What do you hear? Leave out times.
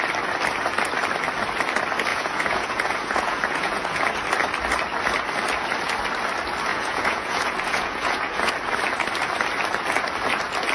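A large crowd applauding: dense, steady clapping that keeps up without a break, a long ovation.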